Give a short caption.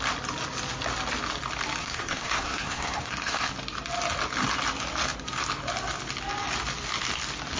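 Plastic courier mailer bag being crinkled and pulled at by hand to open it: continuous crackling rustles with many small sharp crackles. The packing is tough to open.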